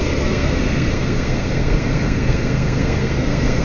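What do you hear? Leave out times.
Royal Enfield Super Meteor 650's parallel-twin engine running steadily at riding speed, heard from the saddle among a convoy of other motorcycles.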